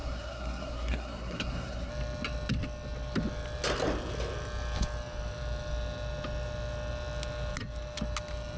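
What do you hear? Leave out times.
A steady electrical hum runs under scattered clicks and taps as a screwdriver and wires are handled in a metal electrical disconnect box.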